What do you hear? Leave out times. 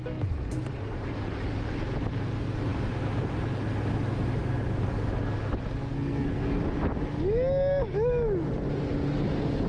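A small boat's outboard motor running steadily under way, with wind buffeting the microphone and water rushing past the hull.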